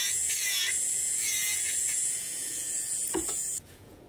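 Electric nail drill with a gel-removal bit running at speed, grinding gel off a nail: a steady high whine with a few brief wavering sweeps as the bit works the surface. A single click comes shortly before the sound cuts off abruptly near the end.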